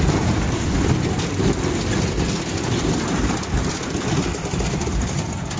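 A children's fairground train ride running round, heard from on board: a steady mechanical rumble and hiss, with wind buffeting the microphone as it moves.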